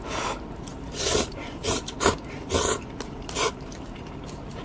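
Someone eating instant cup noodles: about six short, noisy slurping and chewing sounds in the first four seconds, less than a second apart.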